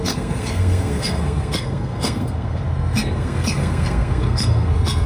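Sharp taps or clicks about twice a second, evenly spaced, over a steady low rumble.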